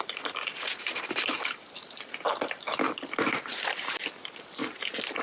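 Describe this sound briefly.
Close-miked eating sounds: dense, irregular biting, crunching and chewing.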